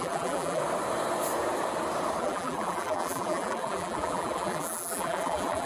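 Steady hum of vehicle engines idling in stopped interstate traffic, with three short high hisses, the last and loudest about four and a half seconds in.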